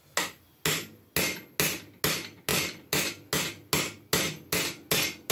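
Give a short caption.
Two-pound sledgehammer striking a metal seal driver, tapping a new grease seal into a Honda TRX250R axle carrier.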